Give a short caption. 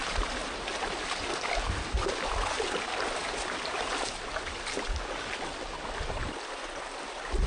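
Shallow rocky stream running.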